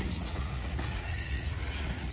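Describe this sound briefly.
Freight train of Herzog (HZGX) cars rolling past close by: a heavy, steady rumble of wheels on rail.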